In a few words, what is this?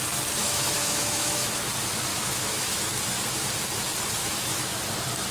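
frying food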